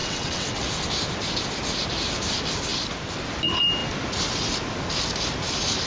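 A wet paintbrush scrubbing across paper in faint, repeated strokes, working water-soluble wax pastel. About three and a half seconds in, the brush clinks once against the glass water jar with a short ring.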